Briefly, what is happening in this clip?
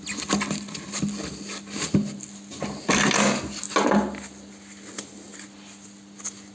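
Scattered knocks, scrapes and clatter from handling a cloth-wrapped steel bolt and setting it on a tabletop, in a few louder bursts separated by quieter stretches. A steady low hum runs underneath.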